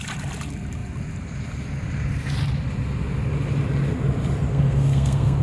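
A steady low motor hum under an outdoor hiss, slowly growing louder.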